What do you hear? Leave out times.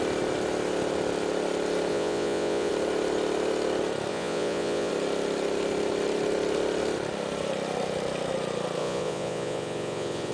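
Minibike's small engine running while riding.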